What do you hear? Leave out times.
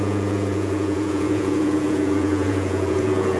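Dodge Charger Hellcat's supercharged 6.2-litre HEMI V8 cold start.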